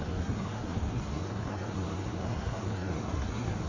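Rough storm surf washing in over the beach: a steady, loud rushing of breaking waves and churning water.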